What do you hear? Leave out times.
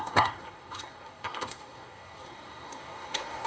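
Ratchet wrench clicking in short runs with pauses between them, along with light metal clinks of the socket: the sump cover bolts are getting their final tightening.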